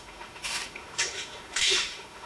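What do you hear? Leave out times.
Wine being slurped and swished in the mouth while tasting: several short hissing sucks of air drawn through the wine.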